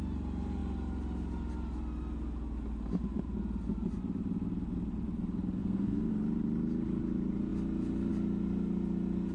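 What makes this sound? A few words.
ATV engine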